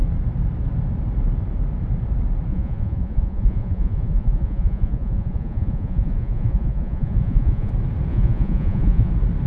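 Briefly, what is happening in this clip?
Steady wind rush and low rumble of road and engine noise inside a Jeep Wrangler driving with its windows down.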